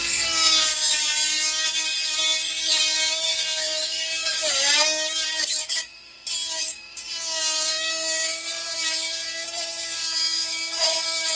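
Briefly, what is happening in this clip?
Cordless cut-off tool with a small abrasive wheel running at a steady high whine while an aluminium drink can is held against it to cut out a patch.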